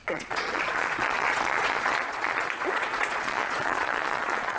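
Audience applauding, the clapping starting abruptly a moment in.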